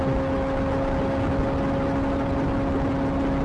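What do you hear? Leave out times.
Kawasaki ZX-25R's inline-four engine cruising at steady revs in fifth gear, a steady hum over wind rush on the microphone.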